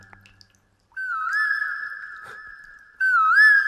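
A high, clear whistle-like tone, sounded in phrases that each dip and rise quickly in pitch and then hold one steady note. The tail of one phrase fades out at the start and a short near-silence follows. The phrase then comes twice more, about a second in and again near the end, the second one louder.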